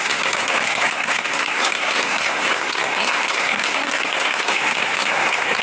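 A crowd applauding, with dense, steady hand-clapping.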